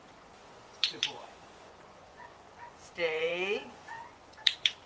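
A dog-training clicker clicked twice, each a sharp double click (press and release): once about half a second in and once near the end, marking the puppy's correct down. Between the clicks a person says one drawn-out word.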